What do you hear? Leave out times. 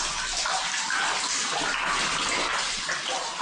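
Water running and splashing: a continuous wash dotted with many small, irregular splashes and drips.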